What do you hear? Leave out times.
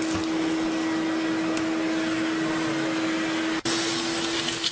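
Vacuum cleaner running steadily with a constant motor whine as its hose sucks up the floor under a stove.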